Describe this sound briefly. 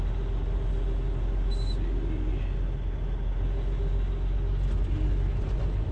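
Semi truck cab interior while driving: a steady low diesel engine drone mixed with tyre and road noise.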